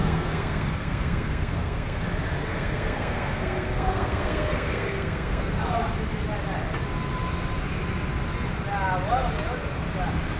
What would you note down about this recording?
In front of the hostel, Traffic Sound, Sound near the traditional markets